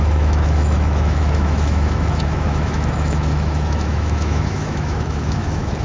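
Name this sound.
vehicle engine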